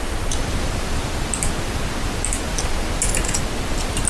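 A few faint, scattered computer keyboard clicks over a steady low hum, several close together a little after three seconds in.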